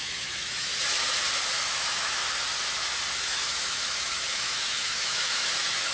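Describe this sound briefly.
Pork loin sizzling as it browns in olive oil in a pan, the searing stage before it is braised in milk.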